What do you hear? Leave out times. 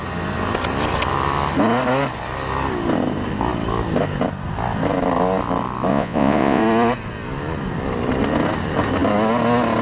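2002 Honda CR125's two-stroke single-cylinder engine being ridden hard, its pitch climbing and dropping over and over as it is throttled up and shifted through the gears.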